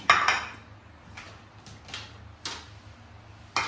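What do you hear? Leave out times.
Dishes and a plastic food cover knocking and clattering on a kitchen countertop: a handful of separate knocks.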